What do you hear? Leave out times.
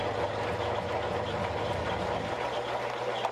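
Motor-driven homemade roller grain mill with hard plastic rollers, running steadily as it cracks malt.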